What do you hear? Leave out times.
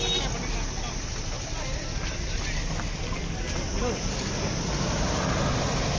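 Car horns honking among a crowd of voices and outdoor noise.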